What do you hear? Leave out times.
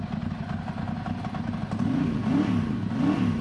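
2009 Ducati Monster 1100's air-cooled L-twin engine, fitted with twin Termignoni exhausts, idling steadily.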